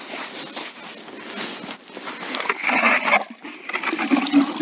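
Ice auger driven by a cordless drill boring through wet, slushy ice, the bit grinding and churning slush and water in the hole. The motor runs louder and steadier in the second half as she presses down on it.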